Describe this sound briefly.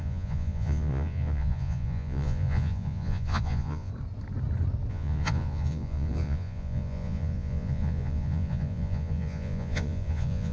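Bicycle rolling over cobblestones: a steady low rumble from the tyres and the shaken bike, with scattered sharp clicks and rattles.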